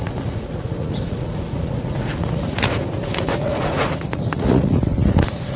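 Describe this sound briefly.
Insects trilling steadily and high-pitched outdoors, with light footsteps and rustling as someone walks around a parked golf cart.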